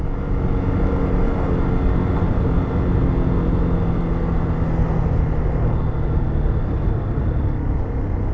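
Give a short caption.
Yamaha Fazer 250's single-cylinder four-stroke engine running steadily under way as the motorcycle is ridden along a road.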